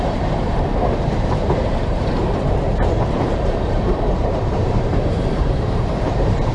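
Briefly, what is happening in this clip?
Coal train's gondola cars rolling past, a steady, unbroken noise of steel wheels running on the rails.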